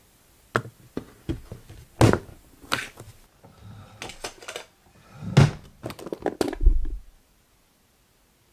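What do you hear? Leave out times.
Scattered knocks and thunks of a small aluminium-framed case being handled on a wooden desk, with light rustling between them.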